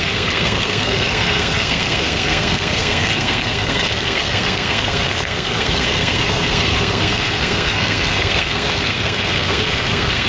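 Bourbon-marinated boneless chicken thighs sizzling steadily in a frying pan, browning in their juices over lowered heat.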